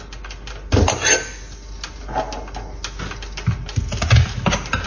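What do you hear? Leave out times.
Garlic cloves being crushed and dropped into a saucepan of water: a series of irregular sharp cracks and knocks.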